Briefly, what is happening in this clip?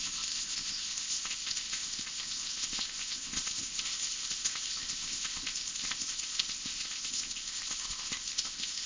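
Pieces of pork sizzling steadily in a pan over a wood fire, with small pops and crackles all through.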